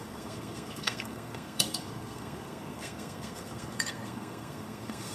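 Paintbrushes knocking on hard painting gear (enamel palette tray, water jar): three short, light clinks about one, one and a half and three and a half seconds in, over a quiet steady room background.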